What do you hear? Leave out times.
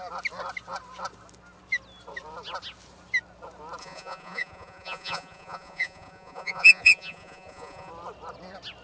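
Ospreys calling.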